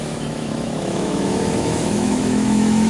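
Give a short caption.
Road traffic with buses and motorcycles.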